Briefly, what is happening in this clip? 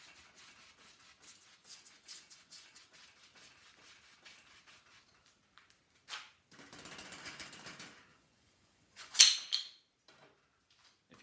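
Bristle brush scrubbing oil paint on a stretched canvas in quick short criss-cross strokes, a faint rapid rubbing as the wet sky colours are blended.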